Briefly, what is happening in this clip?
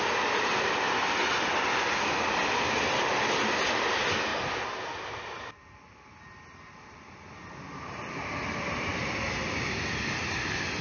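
Freight train hauled by a Siemens Vectron electric locomotive passing close by at speed, its wagon wheels running over the rails in a loud, steady noise.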